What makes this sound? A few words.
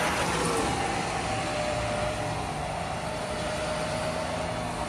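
tractor engine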